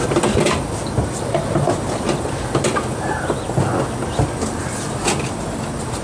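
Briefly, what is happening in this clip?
Plastic clicks and knocks from the BMW 328i's air filter housing and intake duct being handled and pushed into place: a scattering of sharp clacks.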